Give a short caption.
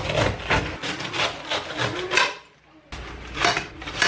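Chef's knife cutting up a pineapple: a rasping stretch as the blade saws through the tough rind.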